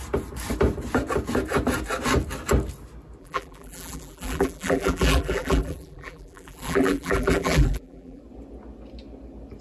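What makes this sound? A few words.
knife chopping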